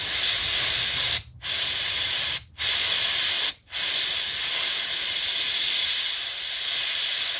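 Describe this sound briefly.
Airbrush spraying paint: a high, steady hiss of air that starts and stops as the trigger is worked.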